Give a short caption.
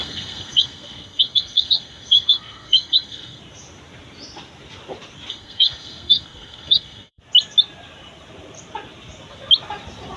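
Six-day-old chicken chick peeping: short, high, upward-sliding peeps, some single and some in quick runs of three to six.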